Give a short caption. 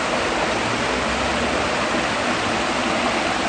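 Shallow river water rushing and splashing over a small cascade of layered rock ledges, a steady, unbroken rush.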